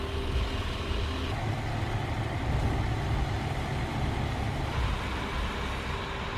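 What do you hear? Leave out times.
Loud, steady noise of WWII fighter piston engines and rushing air heard from cameras mounted on the aircraft in flight.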